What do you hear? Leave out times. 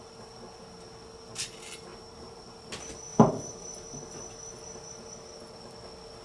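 A steady high-pitched cricket trill runs throughout.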